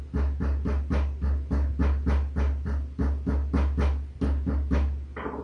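Wooden rolling pin beating pie-crust dough into a round on a wooden butcher-block table: a fast, even run of dull thuds, about four or five a second, stopping near the end.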